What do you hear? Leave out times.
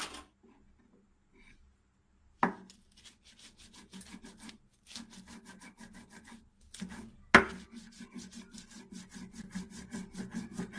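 Stone muller (batta) rubbed back and forth on a flat grinding stone (sil), grinding fresh mint, green chillies and salt into chutney.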